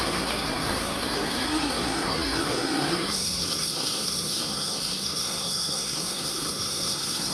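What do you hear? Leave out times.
Wood-Mizer LT15 band sawmill running and sawing through a large timber, cutting an 8x12 beam. Its tone and pitch shift several times along the way.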